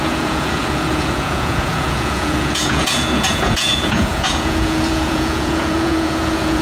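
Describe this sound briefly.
Kobelco SK170LC-10 excavator's diesel engine and hydraulics running steadily under load as it digs, with a whine that shifts in pitch now and then.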